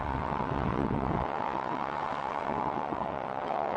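Wind rumbling on the microphone for the first second and a half, over a steady outdoor hiss.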